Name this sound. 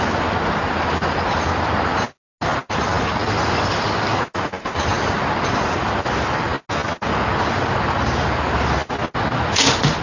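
compound bow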